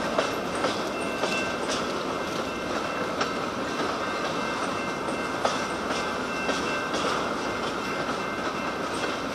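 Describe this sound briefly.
Freight train cars rolling past at steady speed: a continuous rumble of steel wheels on rail, with frequent clicks as wheels cross rail joints and a few faint, steady high-pitched tones running through.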